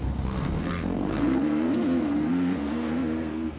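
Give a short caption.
Motocross bike engine at race throttle, revving up and down again and again as the rider accelerates, shifts and backs off.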